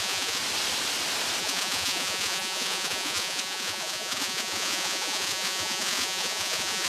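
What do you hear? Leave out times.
Waterfall: water pouring and splashing over rock ledges in a steady, even rush.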